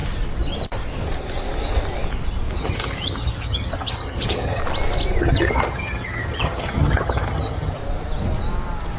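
Cows grazing: crackly tearing and chewing of grass, over a steady low outdoor background, with birds chirping several times in the middle.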